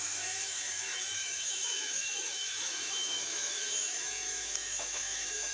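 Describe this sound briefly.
Small indoor RC helicopter in flight: a steady high-pitched whine of its electric motors and buzz of its rotors.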